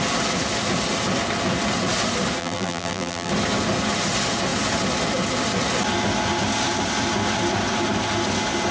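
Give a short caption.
Ajuria stationary threshing machine running steadily, driven by a Fordson Major tractor: a loud, dense mechanical hum and rattle with an even pulsing.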